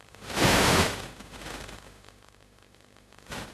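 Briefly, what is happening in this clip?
Bursts of hissing radio static from an analog 5.8 GHz FPV video link, breaking in at irregular moments over a faint steady hum.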